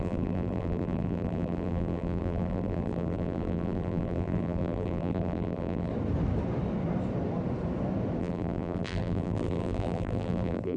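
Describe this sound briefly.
Interior of an R160A subway car running in service: a steady rumble of wheels and running gear throughout.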